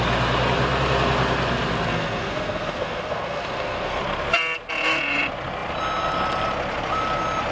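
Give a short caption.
Diesel truck (Cummins LTA10 straight-six) running.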